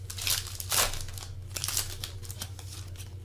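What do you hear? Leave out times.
A foil trading-card pack wrapper being torn open and crinkled by hand, in irregular crackling strokes, over a steady low electrical hum.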